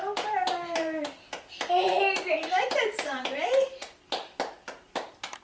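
A young child's high voice calling out in sliding, wordless tones, over a run of hand claps. The voice stops about two thirds of the way through and the claps carry on alone, about three a second.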